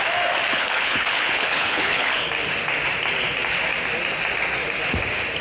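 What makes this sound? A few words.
applause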